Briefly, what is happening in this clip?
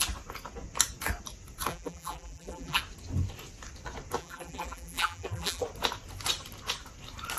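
A person chewing and biting pork leg.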